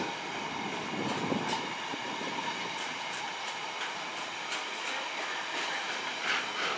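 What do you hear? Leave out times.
Intermodal container freight train's flat wagons rolling past, wheels clicking rhythmically over rail joints.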